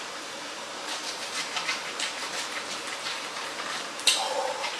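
Soft, steady rustling of a paper towel wrapped around a stick of butter being rubbed along an ear of corn, with a sharp click about four seconds in.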